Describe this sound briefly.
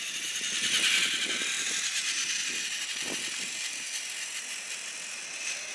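Battery-powered Plarail toy train running along plastic track.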